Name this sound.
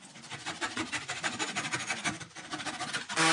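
orbital sander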